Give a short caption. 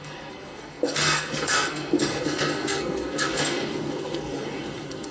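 Wet clay squelching and rubbing under the hands as it is centred on a spinning pottery wheel, over the wheel's low steady hum. Scattered sharp wet slaps and clicks.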